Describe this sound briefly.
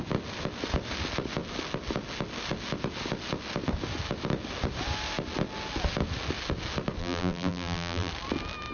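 Fireworks display.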